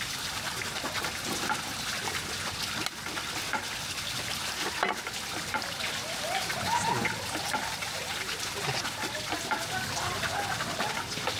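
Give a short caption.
A steel cleaver chopping vegetables on a cutting board: sharp knocks at uneven intervals throughout, over a steady background hiss.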